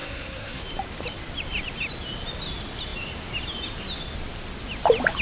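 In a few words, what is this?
duckling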